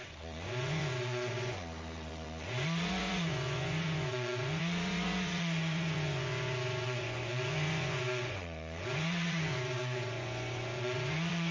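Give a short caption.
Petrol chainsaw cutting into the base of a tree trunk, its engine note rising and falling under load, with a few brief drops in engine speed.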